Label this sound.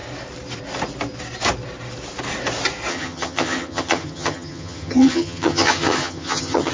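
picnic table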